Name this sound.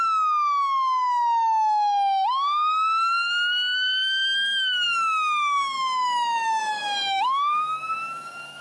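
siren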